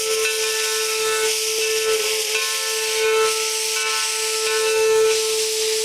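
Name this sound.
steam locomotive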